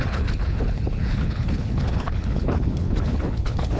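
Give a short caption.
Wind buffeting the microphone on a mountain bike riding fast down a dirt trail, over the steady rolling of knobby tyres on dirt.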